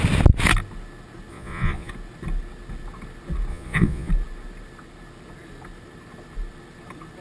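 A loud brush and rustle with a sharp knock close to the boat-mounted camera's microphone about half a second to half a second in, as the angler rises past it, then a few soft thumps of footsteps on the bass boat's deck. A faint steady high whine runs underneath.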